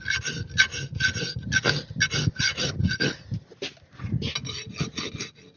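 Farrier's flat hoof rasp stroked back and forth across the wall of a shod horse hoof, a rough scraping at about two strokes a second, with a short break a little past halfway before the strokes resume.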